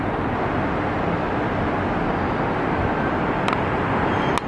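Steady city background noise with a hum of distant traffic. A couple of faint ticks come about three and a half seconds in, and a single sharp click, the loudest sound, comes near the end.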